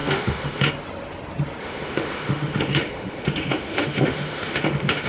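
Small plastic clicks and taps from the white plastic housing of an automatic soap dispenser being handled and fitted back together by hand. Two sharper clicks come about a half and two and a half seconds in, then a quick run of small ticks.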